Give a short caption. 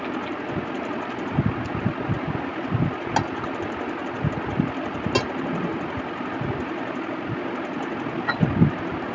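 Close-miked chewing and mouth sounds of a person eating curry and rice by hand: irregular soft low thuds with occasional sharp clicks, over a steady background hiss.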